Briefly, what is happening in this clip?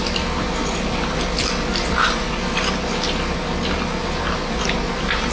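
Chewing and lip-smacking of two people eating grilled chicken and rice with their hands: many short, wet clicks scattered irregularly over a steady low hum.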